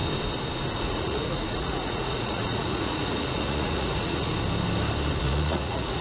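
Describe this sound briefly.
Interior of a city transit bus under way: steady engine and road noise with a constant high whine.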